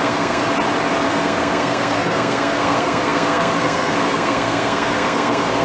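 Steady mechanical hum and hiss of room air handling, with a few faint steady tones held throughout.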